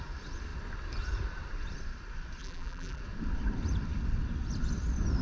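Low, steady rumble of wind on the microphone and seawater lapping close by, getting somewhat louder a little past halfway.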